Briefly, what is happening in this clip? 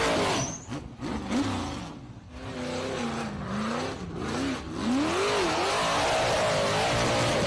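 A truck's engine accelerating.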